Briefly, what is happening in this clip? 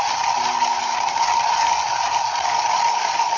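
Comandante C40 hand burr grinder grinding coffee beans.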